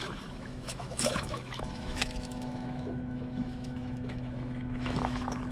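A bluefish splashing at the side of a boat as it is gripped and lifted out of the water, with a few sharp knocks and splashes in the first two seconds and again near the end. A steady hum from the boat's motor starts about two seconds in.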